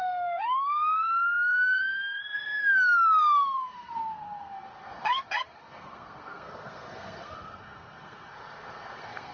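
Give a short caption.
Police car sirens wailing as patrol cars pass, several overlapping, rising and falling in pitch.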